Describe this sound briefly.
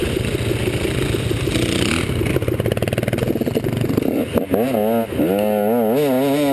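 KTM 150 XC's single-cylinder two-stroke dirt bike engine under way, revved hard and let off again and again, its pitch climbing and dropping repeatedly as the rider works the throttle and gears over rough ground.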